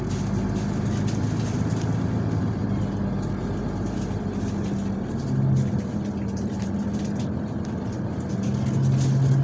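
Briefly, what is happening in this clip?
MAZ 103 city bus heard from inside the passenger cabin as it drives.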